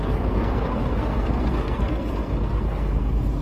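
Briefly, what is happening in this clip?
Heavy trucks' diesel engines idling, a steady low rumble.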